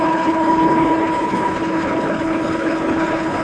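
An approaching Indian Railways electric locomotive sounding one long horn blast, several notes at once, held at a steady pitch and stopping near the end.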